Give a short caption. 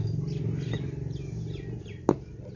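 A low engine drone that fades away, with a few sharp knocks of a rod striking the ground.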